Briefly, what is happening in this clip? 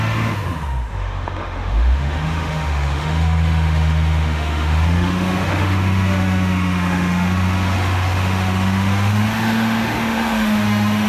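Caterpillar 972H wheel loader's diesel engine running, its pitch rising and falling several times as it is revved.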